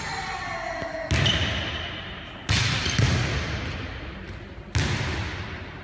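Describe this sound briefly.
A volleyball being hit and passed in an empty gymnasium.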